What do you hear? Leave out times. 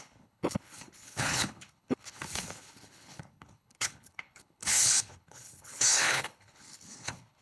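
A sheet of paper being sliced by the short knife blade of a Coast C5799B multitool.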